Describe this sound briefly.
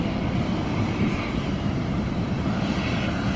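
Airbus A330MRTT's Rolls-Royce Trent 700 jet engines running at low power as the aircraft taxis, a steady engine drone with faint whining tones.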